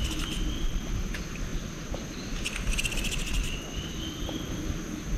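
Forest insects calling: a steady high drone, with two short, rapid trilling calls about three seconds apart, each rising slightly in pitch.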